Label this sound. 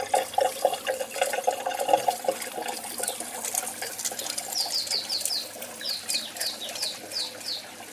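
running water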